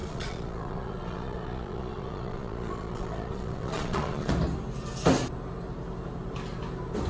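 Wall-mounted plastic fold-down baby changing table being pulled open, with two loud clunks about a second apart midway and a softer knock near the end, over a steady low hum.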